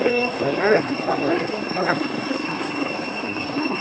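Outdoor ambience with a steady, high-pitched two-tone insect drone, and a few brief vocal sounds in the first half.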